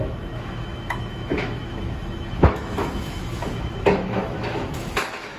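Davi four-roll CNC hydraulic plate roll running with a steady low hum as it bends a steel plate, with irregular metallic clanks and knocks, the sharpest about two and a half seconds in.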